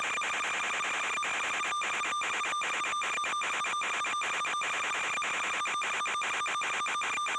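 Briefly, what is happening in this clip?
A steady, unvarying high-pitched buzz with a rapid flutter in it, the same level throughout.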